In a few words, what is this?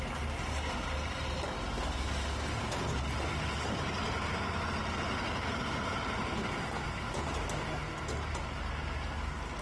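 truck engine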